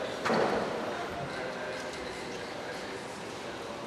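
A single brief thump about half a second in, echoing and dying away in a large reverberant church, over faint murmured voices.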